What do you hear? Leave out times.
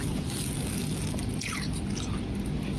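Fingers scraping and breaking up thick freezer frost: a long run of irregular crunchy scrapes and crackles over a steady low hum.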